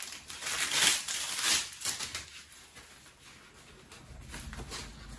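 Packaging rustling as it is handled during unboxing, in a few bursts that are loudest about one and two seconds in, then fading to quieter handling noise.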